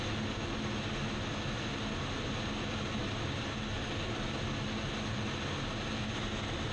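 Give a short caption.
Steady rushing airflow noise in the cockpit of a Schweizer SGS 1-26E glider in gliding flight, with a steady low hum underneath.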